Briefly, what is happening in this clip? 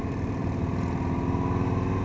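Touring motorcycle engine running under way on a twisty road, its pitch rising and falling again and again as the rider works the throttle and gears through the bends, over a steady rush of road and wind noise.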